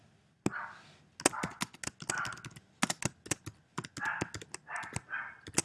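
Computer keyboard being typed on: a run of irregular, quick keystroke clicks as a line of text is entered.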